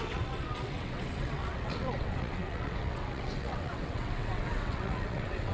Neihu Rd., Taipei City - Night market
Walk in the park, Traffic Sound, Night market, A variety of shops and tapas
Binaural recordings
Neihu District, Taipei City, Taiwan